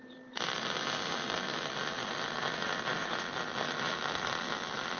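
MIG welding arc on 3/16 inch steel plate, struck about half a second in and then running as a steady, crackling hiss. The machine is turned down to voltage setting C and just under 3 on wire speed, so this cooler pass runs along the edge of the plate to narrow a wide gap.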